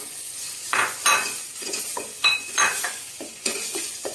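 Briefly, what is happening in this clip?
Chopped onions sizzling in melted butter and flour in a stainless steel pot, stirred with a wooden spoon that knocks and scrapes against the pot.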